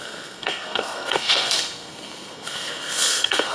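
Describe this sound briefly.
A person breathing hard through the mouth against the burn of habanero peppers, with several hissing breaths. Several sharp clicks come in among them.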